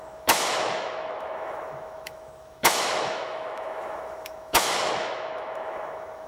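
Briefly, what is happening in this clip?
Kimber Micro 9 pistol firing 9 mm rounds.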